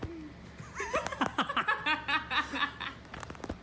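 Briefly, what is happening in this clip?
A person laughing hard in quick repeated "ha" syllables, each falling in pitch.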